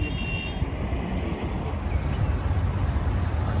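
Outdoor street ambience: a steady low rumble of traffic and wind on the microphone, with a short high tone about a quarter second in.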